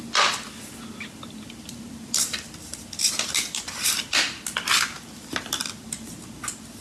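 Nail-stamping tools working a metal stamping plate: short scratchy scrapes and small clicks as polish is scraped across the plate and picked up with a silicone stamper, after one sharp click just under half a second in.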